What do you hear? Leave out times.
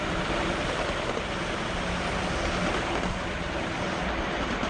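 7¼ inch gauge miniature railway train running along the track, a steady rumble and rattle of its wheels on the rails and its cars.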